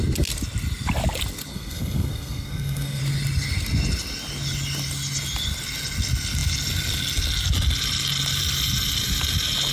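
Wind rumbling on the microphone outdoors, with a sharp snap about half a second in and a few lighter knocks as dry sticks are handled and laid on a small campfire. A faint low hum comes and goes underneath.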